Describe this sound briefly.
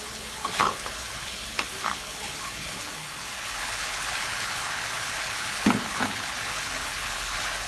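Chicken and vegetables sizzling in a hot wok as they are stir-fried with a wooden spatula.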